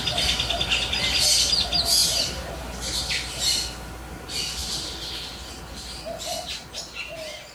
TropicalBirds-ElSalvador-EarlyMorning
Recorded early morning (5am) with iphone 11. Massaged a bit with Audition to clean up background ambient noise from street.